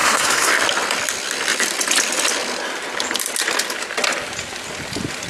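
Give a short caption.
Santa Cruz 5010 mountain bike rolling along a dirt singletrack: tyres crunching over the ground with scattered sharp clicks and rattles from the bike, slowly getting quieter.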